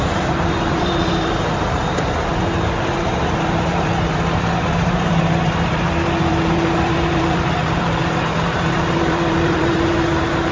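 Diesel engine of a Volvo-chassis aerial ladder platform fire engine running steadily, with a constant low hum, the engine kept running while the boom is raised.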